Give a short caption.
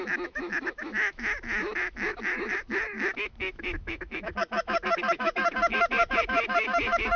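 Rapid, almost unbroken mallard quacking and chatter.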